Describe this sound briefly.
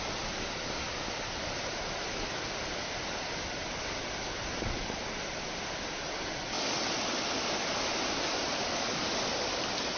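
Whitewater river rapids rushing, a steady churn of water with no break.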